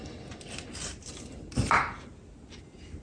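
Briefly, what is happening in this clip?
Knife cutting an avocado on a wooden cutting board.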